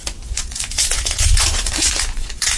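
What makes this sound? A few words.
card pack wrapper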